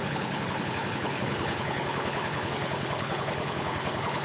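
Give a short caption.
An engine runs steadily throughout.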